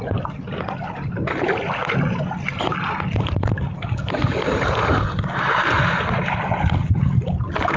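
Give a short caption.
Sea water splashing and sloshing against the hull of a small outrigger boat, swelling and easing in waves, with scattered sharp knocks.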